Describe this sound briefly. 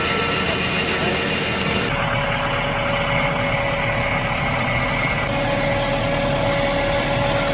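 Tractors and farm implements running in field work, in several short clips one after another, so the engine sound changes suddenly a few times.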